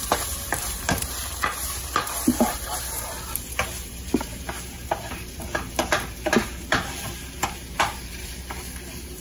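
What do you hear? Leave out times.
Red onions and tomato paste frying in oil with a steady sizzle while a wooden spoon stirs, with frequent sharp knocks and scrapes against the pan.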